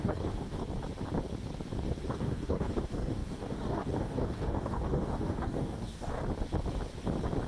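Strong wind buffeting the microphone in loud, irregular gusts.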